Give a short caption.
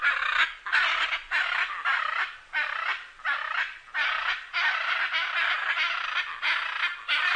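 Macaws squawking.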